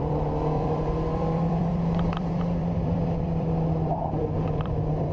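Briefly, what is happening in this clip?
Kawasaki ZZR600E inline-four engine running hard at sustained high speed.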